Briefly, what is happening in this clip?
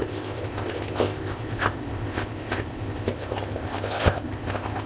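Light handling of a diamond painting kit and its packaging: scattered soft clicks and taps.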